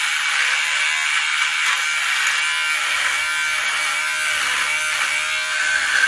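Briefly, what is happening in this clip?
Electric hair trimmer buzzing steadily as it cuts facial stubble, trimming overgrown beard growth down before a razor shave.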